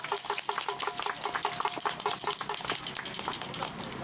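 A small crowd applauding: many separate hand claps in an uneven patter, dying away just before the end.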